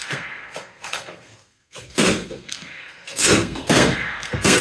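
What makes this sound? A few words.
gunshot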